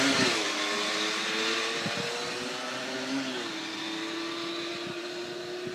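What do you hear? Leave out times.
Aprilia RS 50's 50cc two-stroke single-cylinder engine accelerating hard through the gears. The engine note climbs and drops back at each of several gear changes.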